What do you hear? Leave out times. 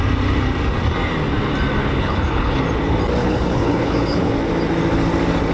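Motorcycle engine running at low road speed, its pitch stepping up and down several times as the throttle changes, over a steady rush of noise.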